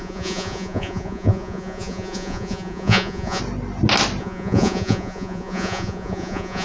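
Garment fabric being handled and turned over on a wooden table: a few brief rustles and soft knocks, the loudest about three and a half seconds in.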